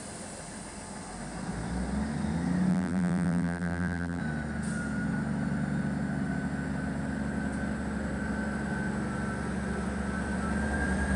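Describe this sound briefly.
Class 158 diesel multiple unit pulling away.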